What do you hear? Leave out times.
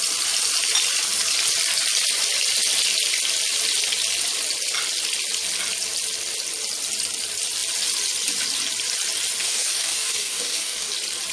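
Boiled jackfruit seeds deep-frying in hot oil in a small kadai.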